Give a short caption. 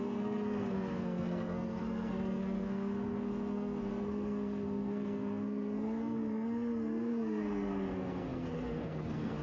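Ski-Doo snowmobile engine running under way.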